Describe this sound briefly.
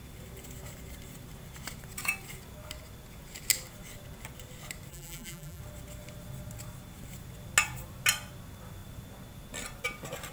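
Scattered clicks and knocks of hard plastic parts being handled: a small motor in a grey PVC pipe cap.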